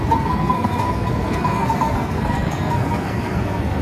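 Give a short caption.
Steady rush of a shallow mountain river.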